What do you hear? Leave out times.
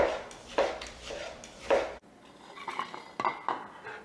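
Chef's knife chopping tomato and onion on a plastic cutting board.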